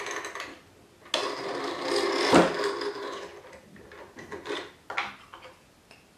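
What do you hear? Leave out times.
Winch of a 3D-printed plastic crane being cranked.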